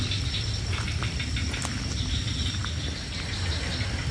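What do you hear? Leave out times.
A night chorus of insects and frogs: a steady high insect trill with a rapid pulsing call beneath it, and a few faint clicks.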